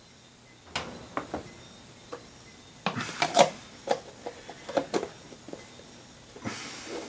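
Plastic food containers and their snap-on lids handled on a wooden table: a run of light clicks and knocks, busiest around two and a half to three and a half seconds in, then a brief scraping rub near the end as a round lid is pressed onto its container.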